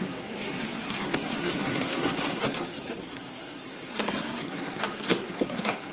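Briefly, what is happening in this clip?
Caterpillar tracked excavator running as it tears into a wood-framed building.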